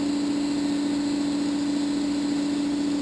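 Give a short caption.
HVLP paint-spray turbine running with a steady hum and a strong single drone, under the hiss of the spray gun laying on a wet coat of finish.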